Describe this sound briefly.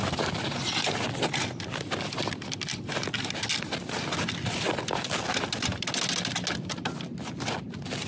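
Clanks, scrapes and crunching as a steel hydraulic floor jack is slid into place under a small crawler bulldozer.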